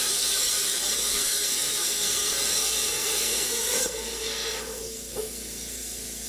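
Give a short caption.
Plasma cutter cutting through square steel tube.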